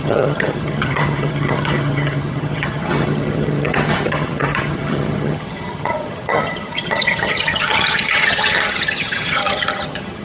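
A metal spoon stirs a thick sesame-paste and soy-sauce mixture in a small glass bowl, with light ticks against the glass. About a second after the stirring ends, liquid is poured into an empty stainless steel pot, splashing and ringing against the metal for about three seconds.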